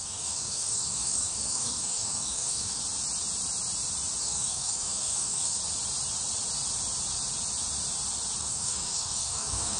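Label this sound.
cicadas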